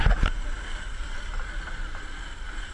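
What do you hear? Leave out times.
Racing catamaran under way: wind buffeting the microphone and water rushing past the hulls.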